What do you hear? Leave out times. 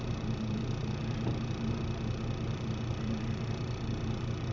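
Boat engine idling.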